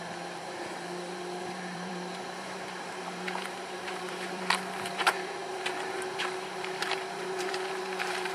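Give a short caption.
Steady mechanical hum of cable car machinery, holding one pitch with an overtone.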